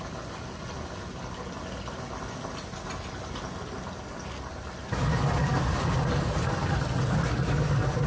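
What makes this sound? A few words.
hammer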